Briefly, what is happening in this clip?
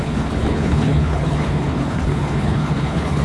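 Cabin sound of a 2019 Nova Bus LFS city bus.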